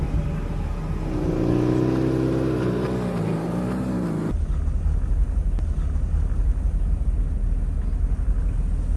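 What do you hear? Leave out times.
Toyota Land Cruiser driving along a country road: a steady low engine and road rumble.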